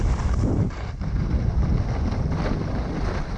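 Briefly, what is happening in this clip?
Wind buffeting the microphone, with the hiss and scrape of skis sliding over snow on a steady downhill glide.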